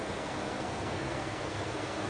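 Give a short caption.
Hydroelectric turbine-generator unit running, heard from inside its turbine pit: a loud, steady rush of machine noise with a constant low hum beneath it.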